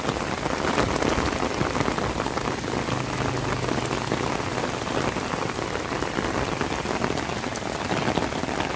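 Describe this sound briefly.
Steady rain falling on a paved street and the ground around it: a constant, even hiss with scattered drops.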